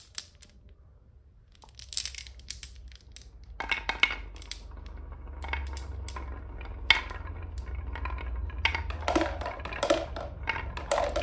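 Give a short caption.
Marbles rolling down a carved wooden track with a wavy groove, a low rumble under them, knocking against the curves and clacking as they drop into a plastic toy dump truck's bed.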